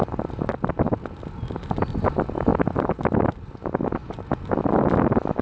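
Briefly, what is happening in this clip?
Wind buffeting the microphone of a camera on a moving bicycle.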